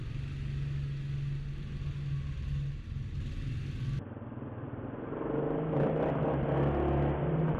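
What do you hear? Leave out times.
ATV engine running under way through a corrugated steel culvert tunnel.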